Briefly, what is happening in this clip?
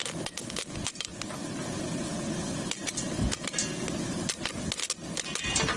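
Popcorn kernels popping in a hot metal pan.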